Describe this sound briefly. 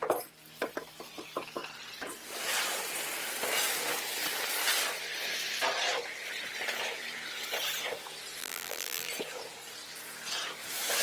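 Paella sizzling and steaming hard on a wide steel Muurikka griddle pan.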